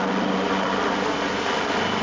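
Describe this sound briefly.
AgustaWestland AW139 twin-engine helicopter in flight, its rotor and engines running with a steady chop.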